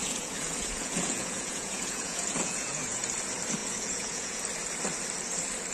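A honeybee swarm buzzing: a steady, dense hum, with a few faint ticks.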